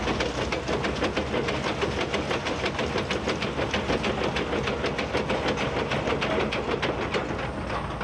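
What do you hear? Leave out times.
Kobelco SK 260-10 crawler excavator working: its diesel engine runs under load with a fast, continuous metallic rattle.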